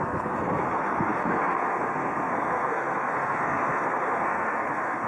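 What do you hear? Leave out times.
Wind buffeting the microphone in uneven gusts, a steady rushing noise with no distinct engine or paddle sound standing out.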